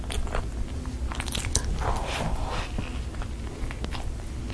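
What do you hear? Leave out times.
Close-miked eating: a person biting and chewing a toasted chicken shawarma wrap, with many sharp crunches and crackles from the crisp wrap.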